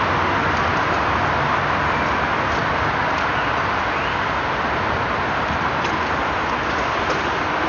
Poznan, Golencin district, Niestachowska expres way - underpass at Niestachowska
recorded under a flyover at Niestachowska street, one of the busiest express ways in Poznan. this underpass leads to Rusalka lake from the eastern parts of the city. plenty of people biking, walking and running towards the lake. continuous drone of the speeding cars above.
Poznan, Poland